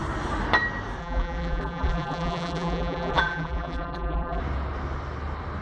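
Glass cachaça bottles clinking together twice, each knock leaving a short ringing tone, over steady background noise.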